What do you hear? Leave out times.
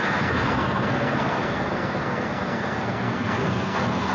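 Classic heavy diesel trucks driving past close by, one after another, their engines running loud and swelling as each one passes.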